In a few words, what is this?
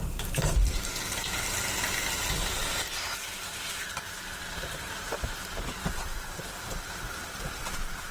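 frying food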